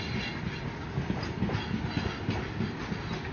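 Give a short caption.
Long freight train of covered goods wagons rolling past close by: a steady rumble with a rapid, continuous clatter of wheels over the rail joints.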